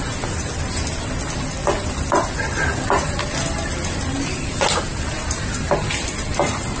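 A metal spatula stirring spiced cauliflower in a pan, with a few irregular sharp clinks and scrapes as it knocks against the pan's sides.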